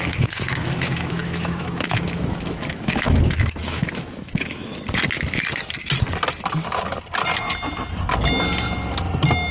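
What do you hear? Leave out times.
Clicking and rattling, like keys jangling and a phone being handled inside a car.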